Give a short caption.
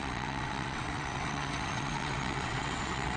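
Sakpatana rice combine harvester running steadily while cutting and threshing rice: a constant engine drone with a thin high whine that wavers slowly up and down in pitch.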